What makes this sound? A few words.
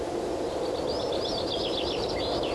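bird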